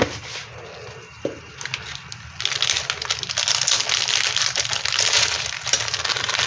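Plastic packet being crinkled and crumpled in the hands, a dense run of crackling that starts about two and a half seconds in and keeps going, after a light knock near the start.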